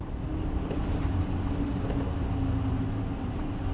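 Mitsubishi Fuso Aero Star (MP35) city bus on the move, heard from inside the passenger cabin: a steady engine drone with a constant hum over low road rumble, and a few faint rattling clicks.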